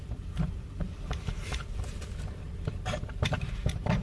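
Light clicks and knocks of plastic and metal parts being handled as an electric chain sharpener is taken apart by hand: gears, shaft and housing pieces lifted and set down, with a few sharper knocks near the end.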